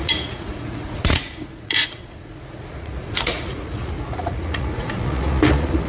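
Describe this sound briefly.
Irregular metallic clinks and knocks of a socket and long-handled wrench working on the cylinder head bolts of a Hyundai Accent engine as the bolts are loosened for head removal.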